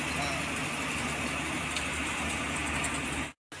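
Bus engine running steadily with road noise, heard from inside the moving bus. It cuts off suddenly near the end, and a man's voice follows.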